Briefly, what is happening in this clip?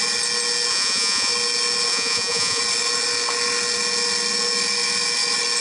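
Drill press motor running with a steady whine while its bit drills holes through a steel knife blank.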